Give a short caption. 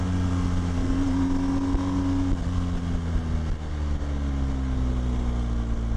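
BMW R 1250 GS boxer-twin engine heard from the bike while riding, its revs rising and falling, over a steady rush of wind and road noise.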